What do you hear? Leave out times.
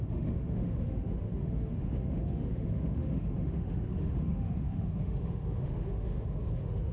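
Steady low rumble of a moving car, heard from inside the cabin as tyre and engine noise while driving.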